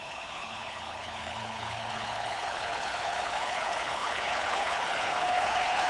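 Audience applauding, growing steadily louder as it fades in.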